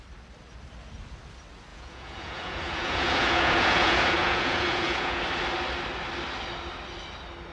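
Electric train passing on an elevated line: a running noise that swells to a peak about three and a half seconds in and then fades away, with a steady low hum beneath it.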